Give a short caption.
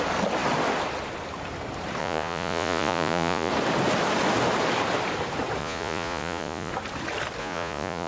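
Ocean surf breaking and washing up a beach.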